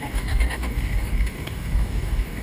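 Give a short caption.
Wind buffeting the camera's microphone: a gusty low rumble that rises and falls all the way through, with faint distant voices underneath.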